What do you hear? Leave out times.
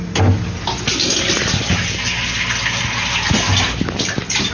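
Train restroom faucet running a thin stream into the sink basin.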